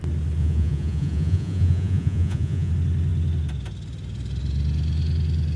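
Toyota Tundra pickup truck under way, its engine and drive giving a steady low rumble that eases off briefly about four seconds in and then picks up again.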